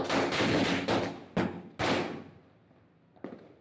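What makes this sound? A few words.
fireworks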